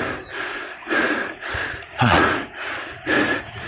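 Heavy, hard breathing of a cyclist pedalling up a steep climb, a loud breath about once a second, with one loud falling vocal exhale about two seconds in: the sound of strong exertion on the ascent.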